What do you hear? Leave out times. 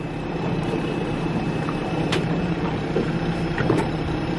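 A small boat's engine idling steadily out of gear.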